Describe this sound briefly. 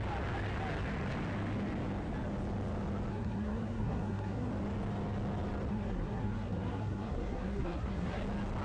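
Loud, steady engine and propeller drone heard inside the cabin of a skydiving jump plane in flight.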